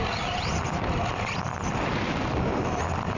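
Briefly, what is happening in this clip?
An electric RC touring car heard from on board while racing: the motor's high whine rises several times as the car speeds up, over a steady low rumble and rattle from the chassis running on the track.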